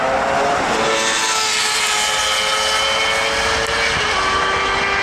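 Airliner jet engines whining with several steady tones over a constant rush. Near the end a sport motorcycle runs past on the road, adding a low rumble and an engine note that slowly falls.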